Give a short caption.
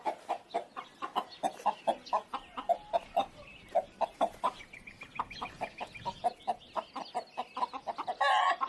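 Fowl calling loudly.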